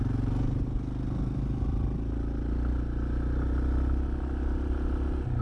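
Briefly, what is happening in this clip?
Yamaha Serow 250's air-cooled single-cylinder four-stroke engine running steadily while the bike is under way, its note changing in steps a few times.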